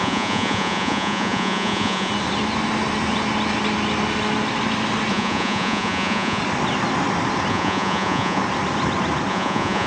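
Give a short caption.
A fire truck's engine running steadily at the scene.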